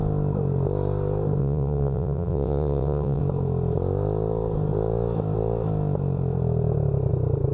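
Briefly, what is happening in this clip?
Small dirt bike engine running under way, its pitch rising and falling repeatedly as the throttle is opened and closed, with a couple of deeper drops where it slows.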